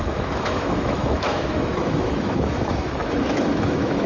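Steady rumble of a small vehicle rolling over city pavement, with wind on the microphone and a few sharp knocks from bumps in the road surface.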